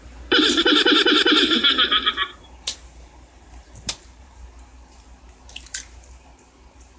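A burst of quick giggling laughter lasting about two seconds, followed by two sharp taps as an egg is knocked against the rim of a stainless steel bowl to crack it.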